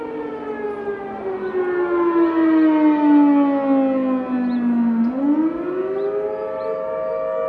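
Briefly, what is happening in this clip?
Several outdoor storm warning sirens, among them a Federal Signal Thunderbolt, sounding a wail together at different pitches.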